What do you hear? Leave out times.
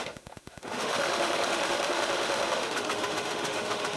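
Brother electric sewing machine stitching at speed, the needle clicking in a fast, even rhythm over the motor's hum.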